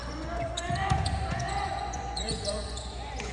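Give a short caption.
Live sound of a basketball game in a gym hall: players and spectators calling out and talking, mixed with a basketball being dribbled on a hardwood court.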